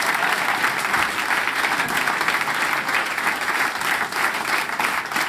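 Audience applauding steadily after a stand-up punchline.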